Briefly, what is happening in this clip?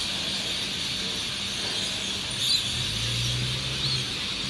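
Dense, continuous high chatter of a large flock of birds roosting in the treetops, blending into a steady hiss.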